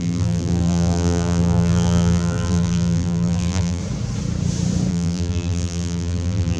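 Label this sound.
vehicle engine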